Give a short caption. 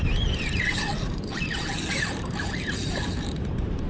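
Spinning reel being cranked on a retrieve, its gears whirring with a few sharp clicks, under steady wind buffeting the microphone.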